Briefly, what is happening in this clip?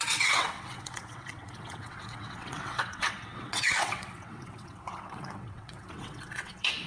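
A metal spoon stirs and scrapes through wet chicken and potato curry in an iron kadai, with irregular clinks against the pan.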